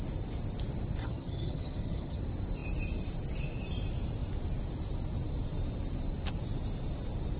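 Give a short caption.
Steady, high-pitched buzzing chorus of insects, typical of crickets in forest undergrowth.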